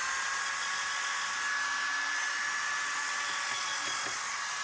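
Power drill fitted with a sanding disc attachment, running at a steady high speed with a steady whine while sanding wood.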